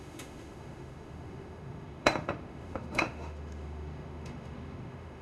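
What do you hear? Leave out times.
Metal clinking against a stainless-steel pressure cooker pan.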